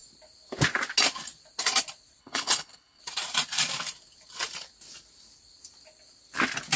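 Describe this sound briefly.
Irregular short crunching and rustling sounds that come in clusters with pauses between them. Behind them is a steady high-pitched drone of insects.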